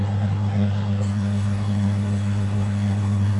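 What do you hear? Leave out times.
Wood lathe running at steady speed with a low, even hum, while a cloth rubs against the spinning ash hollow form as finish is applied.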